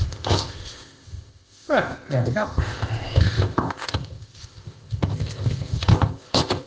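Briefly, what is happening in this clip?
Gloved hands cutting the outer sheath off electrical cables with a utility knife at a wall back box: scraping and slicing of the plastic sheath, rustling of the cables and gloves, and scattered knocks of the cables against the box.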